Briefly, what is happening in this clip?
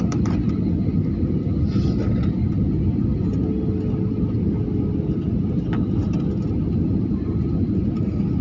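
Steady jet airliner cabin noise heard from a window seat: the engines and the airflow over the fuselage making an even, deep rumble as the plane descends.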